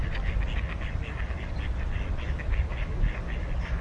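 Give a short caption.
Mallards quacking in rapid, repeated calls, over a steady low rumble.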